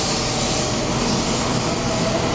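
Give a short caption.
Taiwan High Speed Rail 700T train pulling out of an underground station and accelerating past: a loud, steady rush of wheels and air, with a whine that rises steadily in pitch as the train gathers speed.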